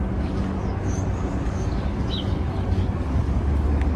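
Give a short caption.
Downtown street ambience.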